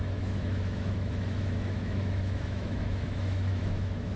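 Small boat's outboard motor running steadily under way: a constant low drone over an even rushing hiss.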